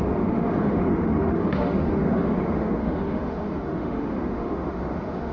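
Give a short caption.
Jet engines of a departing Airbus A320-family airliner at takeoff thrust, a steady roar that slowly fades as the aircraft climbs away. Small birds chirp faintly above it.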